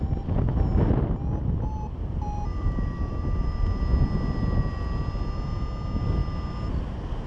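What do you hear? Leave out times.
Airflow buffeting the microphone of a paraglider in flight, a loud steady rush. Over it a variometer sounds.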